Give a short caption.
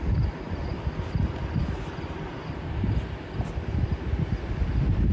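Wind buffeting the microphone: an uneven, gusty low rumble with a faint hiss.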